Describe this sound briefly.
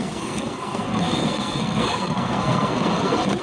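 Wind rushing over the microphone of a handlebar-mounted action camera on a road bike at race speed, mixed with tyre and road noise.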